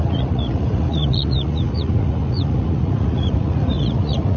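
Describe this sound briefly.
Baby chicks peeping in a cardboard carrier box.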